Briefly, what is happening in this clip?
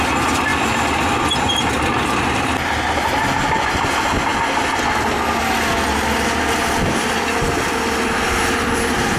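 Crawler bulldozer working.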